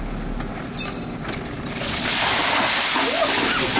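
Ice water dumped from a cooler onto a seated man, a loud steady splashing rush that starts about two seconds in.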